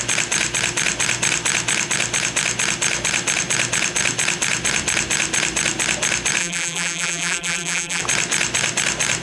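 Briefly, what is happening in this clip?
Two-cylinder model marine compound steam engine running steadily, with a rapid, even beat.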